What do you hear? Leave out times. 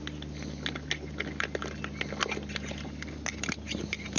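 A spoon clinking rapidly and irregularly against a mug as a brew of tea is stirred hard, over a steady low hum.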